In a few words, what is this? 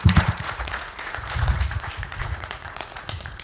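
applause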